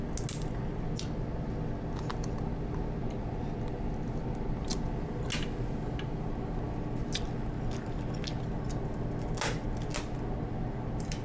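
King crab leg shells being snapped and picked apart by hand: scattered sharp cracks and clicks, the loudest about nine and a half seconds in, over a steady low hum.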